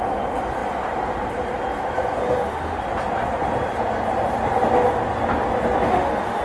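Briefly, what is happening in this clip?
JR East 209 series 500 electric commuter train running on the rails, with a faint whine rising slowly in pitch as it gathers speed. The running noise grows gradually louder, with a few light clicks from the wheels over the track.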